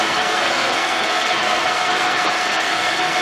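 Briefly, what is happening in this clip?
Steady mechanical hum and hiss with a faint, steady whine, holding an even level throughout.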